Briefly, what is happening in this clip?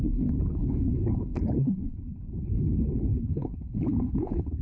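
Muffled underwater water noise: low gurgling and rumbling with scattered knocks, as heard through a submerged camera beside a hooked tarpon.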